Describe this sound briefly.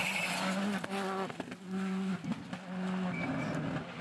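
Škoda Fabia R5 evo rally car's turbocharged 1.6-litre four-cylinder engine at full attack, its note held high and broken by several short drops.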